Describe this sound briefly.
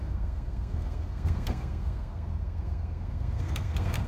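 Scania OmniCity single-decker bus heard from inside the cabin while under way: a steady low engine and road rumble.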